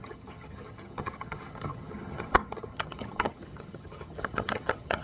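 Torx screwdriver undoing the holding screws behind the wheel of a Dyson DC05's plastic body, heard as irregular small clicks and ticks, with one sharper click about two and a half seconds in.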